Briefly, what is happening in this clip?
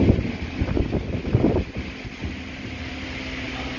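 A metal lathe running steadily in a workshop.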